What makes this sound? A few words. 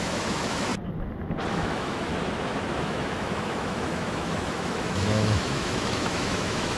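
river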